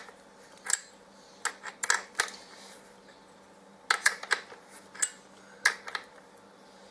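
Irregular sharp metallic clicks and taps as the rear brake pedal linkage and pushrod of a 2006 Kawasaki KX250F are handled and turned by hand. They come in small clusters and stop about six seconds in.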